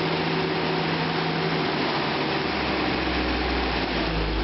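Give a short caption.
Case IH articulated four-wheel-drive tractor's diesel engine running under load as it drags an uprooted tree stump, a loud steady rumble whose deep low end swells and eases a few times.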